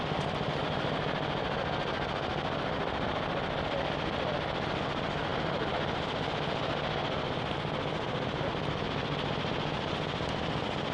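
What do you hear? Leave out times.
A steady mechanical drone with a fast, even flutter, at an unchanging level.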